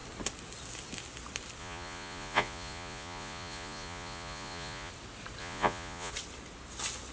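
Wood fire crackling under a spit-roasting black chicken: a few sharp, scattered pops over a faint steady hiss, the loudest about two and a half seconds in and another about five and a half seconds in.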